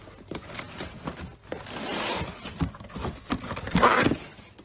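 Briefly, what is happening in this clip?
A taped cardboard shipping box being torn open: packing tape ripping and cardboard and packaging rustling and crinkling, with scattered small knocks.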